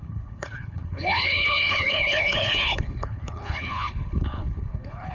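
A baseball bat hitting the ball: one sharp hit with a brief ring, followed about half a second later by a loud, long, high-pitched yell from the crowd.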